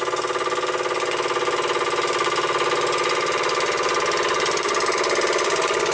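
Albury Manor Mark IV model steam engine, a basic single oscillating-cylinder engine, running smoothly under steam: a fast, even pulsing beat that gradually gets louder.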